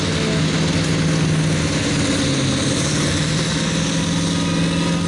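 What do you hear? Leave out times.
Massey Ferguson 1155's V8 diesel engine running hard under full load as the tractor drags a weight-transfer sled.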